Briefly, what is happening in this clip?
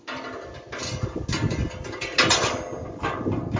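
Steel grate on a homemade welded steel barbecue grill being swung on its hinges and knocked against the steel firebox.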